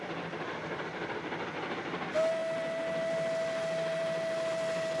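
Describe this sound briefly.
Steam locomotive running steadily.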